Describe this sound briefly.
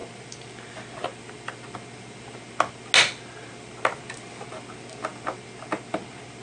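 Clips of a TiVo Bolt's white plastic cover clicking as a corner is pried up by hand.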